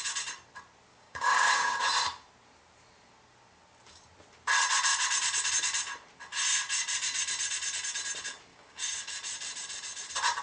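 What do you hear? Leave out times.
A poppet valve being hand-lapped into its seat in a Ford Duratec aluminium cylinder head: the lapping stick is spun back and forth between the palms, so grinding compound rasps between valve face and seat. The rasping comes in five spells with short pauses between them. The seats are being lapped to clean up pitting and corrosion.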